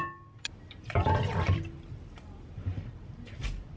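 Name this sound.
rice washing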